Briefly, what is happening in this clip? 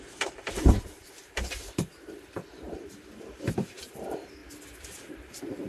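Scattered knocks, clicks and rustles of tools and parts being handled.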